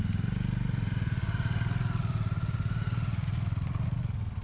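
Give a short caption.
Single-cylinder motorcycle engine running while the bike is ridden over a rough, broken dirt track, engine speed rising and falling.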